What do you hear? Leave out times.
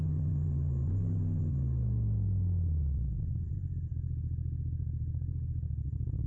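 Yamaha MT-07's 689 cc parallel-twin engine running as the bike is ridden, its note mostly held steady at cruising revs.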